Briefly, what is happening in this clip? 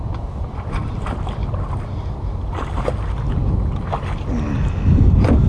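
Steady low rumble of wind on the microphone.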